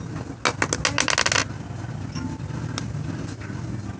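A lipstick tube and its cap handled, making a quick clatter of small hard clicks and rattles about a second in, lasting under a second.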